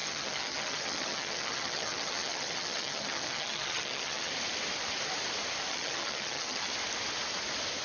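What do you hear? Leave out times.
Stream water rushing over a rocky ledge in a small cascade: a steady, unbroken rush of water close to the microphone.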